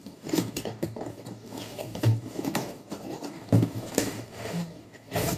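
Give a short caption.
Cardboard packaging being handled and opened by hand: irregular rustling, scraping and small knocks as an inner box is pulled out.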